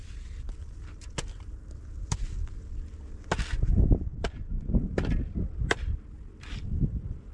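About ten sharp knocks and clicks, irregularly spaced, over a steady low rumble, with a few short scraping hisses.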